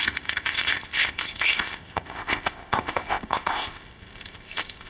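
Clear plastic packaging crinkling and crackling as it is handled: a dense run of rustles and small crackles in the first two seconds, then sparser, quieter crackles.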